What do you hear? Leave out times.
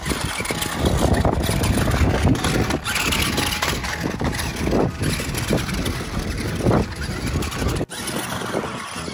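Megalodon Storm remote-control monster truck driving over rocky dirt, its motor running and tyres crunching.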